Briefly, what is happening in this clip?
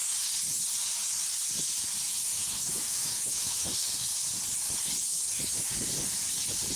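Steam locomotive No. 9, a 1923 Montreal Locomotive Works 0-6-0 switcher, venting steam low at the front of the engine: a loud, steady hiss that starts suddenly and holds without a break, with an uneven low rumble underneath.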